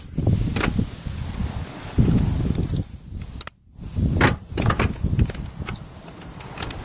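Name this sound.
drill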